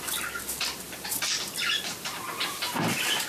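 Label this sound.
beads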